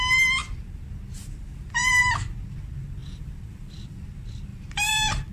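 A cat meowing three times, short high-pitched calls about two seconds apart, over a steady low rumble.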